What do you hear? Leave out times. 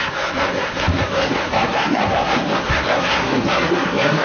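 A wall being scrubbed by hand, a continuous run of quick, rhythmic rubbing strokes.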